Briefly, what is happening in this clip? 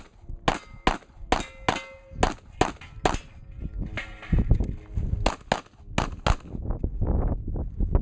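Handgun shots fired in rapid strings, a pair or a few at a time.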